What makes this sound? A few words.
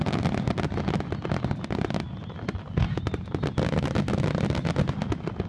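fireworks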